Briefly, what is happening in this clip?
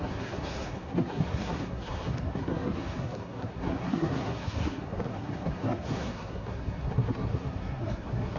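Wind buffeting the microphone over choppy open water, with waves splashing.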